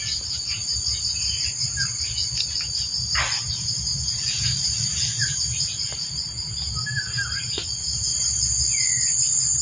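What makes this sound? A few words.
insects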